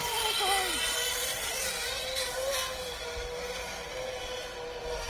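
Zip line trolley's pulley wheels rolling along the steel cable: a steady whine that slowly falls in pitch as the ride goes on.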